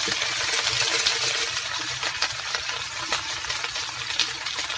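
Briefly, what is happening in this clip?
Pork and pinakbet vegetables (okra, bitter melon, eggplant, squash, string beans) sizzling and crackling in hot fat in a pan.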